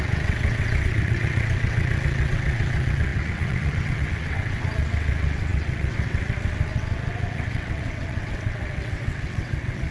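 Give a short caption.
A small engine running steadily at idle: an even low rumble with a rapid pulsing beat.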